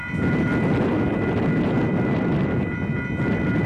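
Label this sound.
wind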